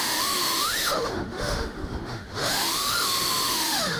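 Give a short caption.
Brushless motors and propellers of a GEPRC Cinelog 35 FPV drone, heard on board, whining and gliding up and down in pitch with the throttle.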